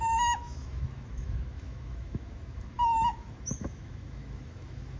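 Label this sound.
kitten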